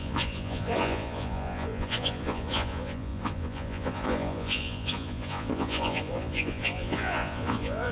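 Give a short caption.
Tennis ball struck by rackets in a rally, one racket a Babolat Pure Aero Rafa Origin strung with Diadem Solstice 15L at about 53 lb.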